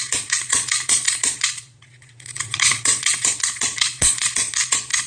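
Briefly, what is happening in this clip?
Sparrows snap gun being triggered in a brass pin-tumbler lock, its spring-driven needle snapping against the pins to knock them up to the shear line.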